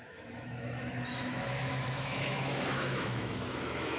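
Road traffic passing close by: cars and a minibus driving past, a steady engine hum with road noise. It grows louder over the first second, then stays loud.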